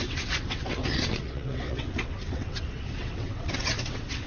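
Light metallic clicks and scrapes of engine parts being handled as a connecting-rod cap is fitted, a few taps just after the start, around one second and near four seconds, over a steady low hum.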